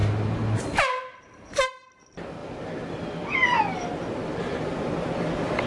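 Two short horn-like honks, each swooping sharply down to a held note, about a half and one and a half seconds in. Then a cat meows twice, a falling meow near the middle and another near the end.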